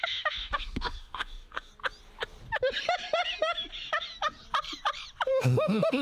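A man laughing hard in a string of breathy bursts, turning into a steady run of "ha-ha" pulses near the end.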